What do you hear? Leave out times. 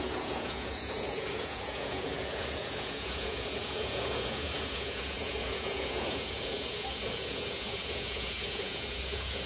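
Garden hose spray nozzle jetting water in a steady hiss onto the hutch's sheet-metal gutters and wire cage floors, washing rabbit droppings away.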